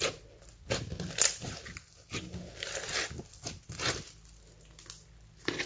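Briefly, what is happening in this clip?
Hands kneading and stretching floam slime, clear slime packed with small foam beads and glitter, giving irregular bursts of sticky crackling and clicking as it is squeezed and pulled apart.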